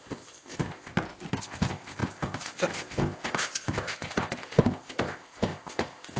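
Quick, heavy footsteps of people hurrying down a staircase and on across the floor, about four or five close, loud steps a second.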